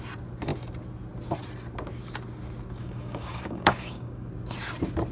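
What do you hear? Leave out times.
Sheets of patterned scrapbooking paper and journal cards being handled and flipped through: crisp paper rustles and light taps come at irregular intervals.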